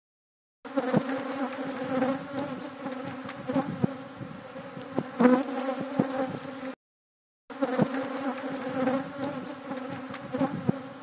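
Many honeybees buzzing around their hive box: a steady, even-pitched hum, with single bees now and then flying close past the microphone. The sound cuts out for a moment about halfway through.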